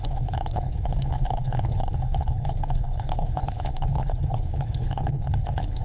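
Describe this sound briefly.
Steady wind rushing over a moving camera's microphone, with a constant rattle of small knocks and clicks from riding over a rough course.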